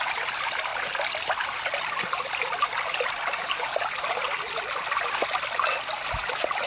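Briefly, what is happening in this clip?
Shallow stream water running with a steady rush, with a cleaver knocking now and then on a wooden chopping board as garlic and tomatoes are cut.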